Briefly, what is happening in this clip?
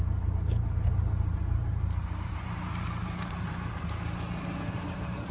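A 1982 Ford Capri's engine idling steadily. It is louder.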